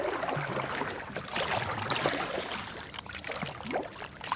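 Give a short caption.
Kayak paddling: a double-bladed paddle dipping and pulling through river water, with splashing and water sloshing against the hull in an irregular rhythm of strokes.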